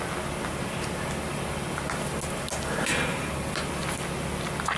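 A scatter of small sharp clicks and ticks from fingers pressing pinstripe tape down onto a thin clear plastic servo cover, most of them from about two seconds in, over a steady low hum.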